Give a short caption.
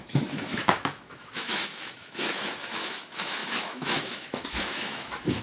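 Cardboard shoebox being handled and opened: irregular rustling, scraping and knocking.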